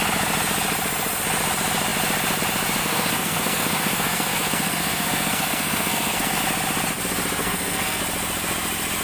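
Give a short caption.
Band sawmill running and cutting lengthwise through an acacia log: a loud, steady saw noise with no pauses.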